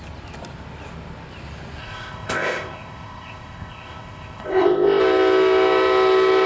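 Locomotive air horn sounding one long chord of several notes, starting about two-thirds of the way in and held steady.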